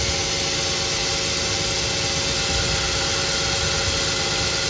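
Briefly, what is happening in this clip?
Car engine idling steadily with a newly fitted poly-V serpentine drive belt running on its pulleys.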